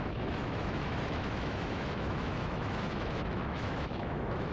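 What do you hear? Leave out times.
Heavy wind buffeting on an action camera's microphone while riding an electric scooter: a steady, dense rushing noise that doesn't let up.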